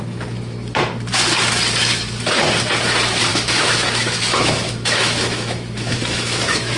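Cardboard boxes and plastic bags of small metal kit parts being handled: rustling with sharp knocks and clinks, the loudest about one and two and a half seconds in, over a steady low hum.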